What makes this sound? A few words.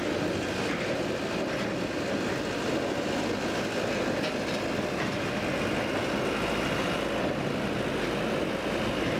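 diesel engine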